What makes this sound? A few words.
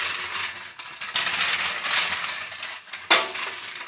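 hand tools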